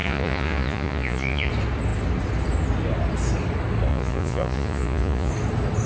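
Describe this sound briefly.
Outdoor ambience: a steady low rumble.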